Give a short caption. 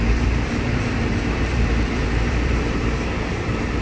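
Residential air-conditioning condensing unit running steadily: reciprocating compressor hum under the condenser fan's steady rush of air, shortly after start-up while the system is still pulling down.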